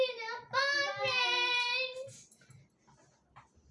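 A child singing in a high voice, with one long held note for about a second and a half in the middle.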